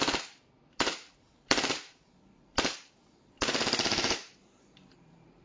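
WE Glock gas blowback airsoft pistol with a muzzle suppressor firing on full auto in five short bursts of rapid shots. The last burst is the longest, about three-quarters of a second, and it runs the magazine empty so the slide locks open.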